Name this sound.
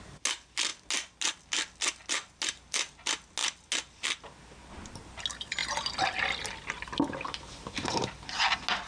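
pepper mill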